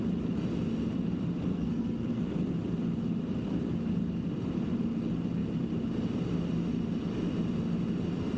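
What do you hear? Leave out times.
Jet engines of a Boeing 767-300 running steadily, heard inside the cabin over the wing as a dense, unchanging rumble with a faint steady high whine.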